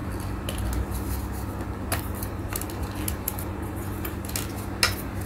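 Scattered light clicks and knocks of stiff cut-out kit pieces being handled and slotted together, with one sharper click about four and a half seconds in and a short squeaky tone near the end.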